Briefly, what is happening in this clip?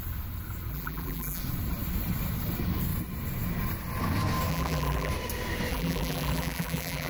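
CC203 diesel-electric locomotive and its train of eight passenger coaches passing close by at speed.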